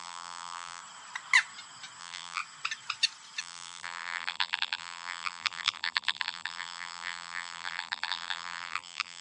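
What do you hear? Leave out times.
Common moorhen (mandar batu) calls in a lure recording: short, sharp call notes repeated at irregular intervals.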